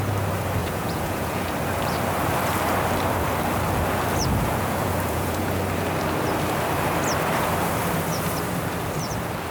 Changhua County, Taiwan - The sound of the wind
The sound of the wind, Zoom H6